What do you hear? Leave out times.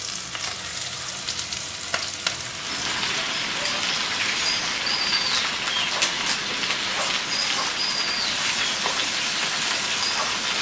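Chicken sizzling and frying in a black iron wok over a wood fire.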